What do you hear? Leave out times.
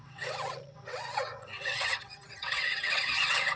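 Scale RC crawler trucks' electric motors and gearboxes whining in four short bursts of throttle.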